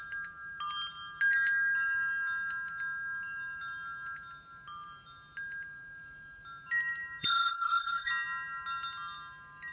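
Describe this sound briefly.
Metal tubular wind chime ringing. Irregular strikes come in loose clusters, several notes sounding together and slowly fading between them. A faint steady low hum lies underneath.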